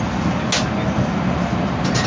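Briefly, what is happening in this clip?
Interior running noise of a CAF-UTA 3700 light-rail tram in motion: a steady low rumble broken by a few sharp clicks.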